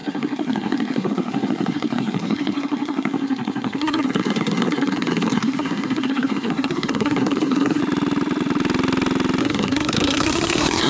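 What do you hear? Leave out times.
Mini bike engine running steadily at high revs.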